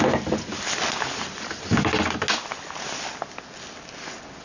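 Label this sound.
fuel cap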